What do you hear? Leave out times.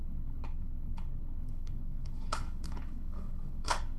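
Trading cards in hard plastic holders being handled among wrappers in a plastic tub: scattered clicks and rustles.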